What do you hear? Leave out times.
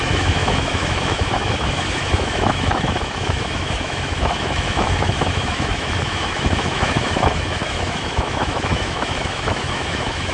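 Honda Tiger's 200 cc single-cylinder four-stroke engine running steadily while the motorcycle cruises along a road, heard from the rider's position.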